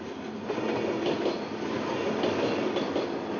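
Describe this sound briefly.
Level-crossing warning alarm sounding steadily while a JR 103 series two-car electric train approaches and passes.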